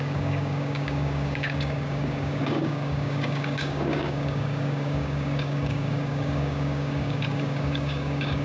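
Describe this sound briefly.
Scattered clicks and metallic taps of small hand tools and steel parts being handled on an aluminium 6T70 transmission valve body and a steel workbench.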